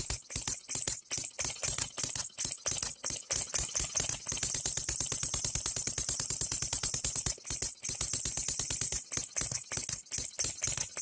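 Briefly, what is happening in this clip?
Engine DIY three-stroke, non-compression model gasoline engine running, fired by a 12V buzz coil. It makes a fast, even string of sharp pops and rattles, with a few brief dips where it stumbles.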